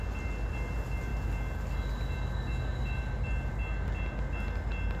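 Distant freight train approaching behind Norfolk Southern's SD70ACU and AC44C6M diesel locomotives: a steady low rumble, with faint thin high tones above it, one of them pulsing on and off.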